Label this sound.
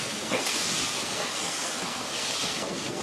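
train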